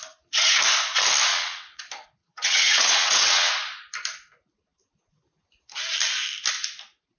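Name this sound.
impact driver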